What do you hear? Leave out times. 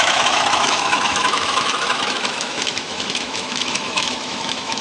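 Class 33 diesel engine sound, the Sulzer eight-cylinder, played by a model locomotive's DCC sound decoder through a small bass-enhanced speaker as the model runs under power. The engine note rises and falls, and the model's wheels click and rattle on the track.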